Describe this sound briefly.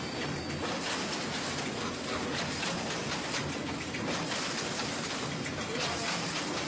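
Hexagonal wire mesh (gabion basket) weaving machine running, a loud, steady mechanical clatter of many small knocks as its spools twist the wires into mesh.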